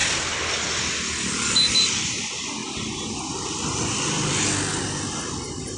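Road traffic passing close by: heavy diesel trucks and cars with engine drone and tyre noise, swelling as a Tata truck goes past in the second half. Two short high beeps sound about one and a half seconds in.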